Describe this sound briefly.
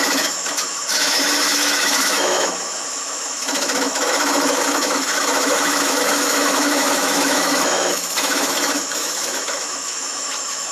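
Shopsmith wood lathe running steadily while a hand-held turning tool cuts a spinning wooden spindle, making a loud scraping hiss. The cutting noise drops away several times as the tool comes off the wood, leaving the motor's hum.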